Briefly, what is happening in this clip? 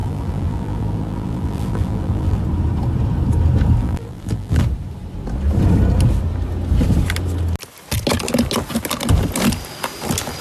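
Car driving, heard from inside the cabin: a steady low rumble of engine and road noise.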